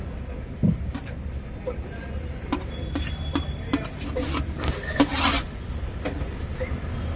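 Knife cutting dhokla in a metal tray: scattered sharp taps and scrapes, with a longer scrape about five seconds in.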